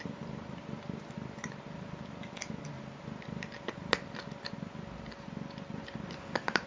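A cat chewing sports-supplement tablets from a person's palm: faint, scattered crunching clicks, with one sharper click about four seconds in.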